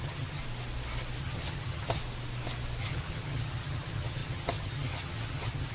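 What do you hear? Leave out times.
2020 Topps Heritage baseball cards being flipped through one by one in the hands: a quick, irregular run of light flicks and slides of card stock, over a steady low hum.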